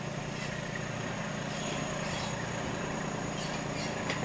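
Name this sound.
diesel train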